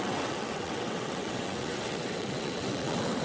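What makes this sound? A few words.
ocean waves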